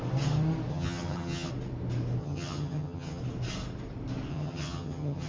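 Large band-saw mill and its log carriage running: a steady low motor hum that rises and falls in pitch at times, with a regular hissing stroke about twice a second.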